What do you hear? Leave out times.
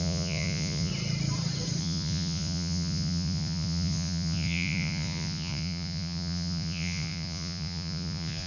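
Outdoor ambience.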